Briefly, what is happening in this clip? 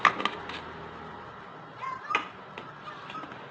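Someone drinking water from a plastic bottle: small sips and swallows, with the bottle's plastic clicking now and then.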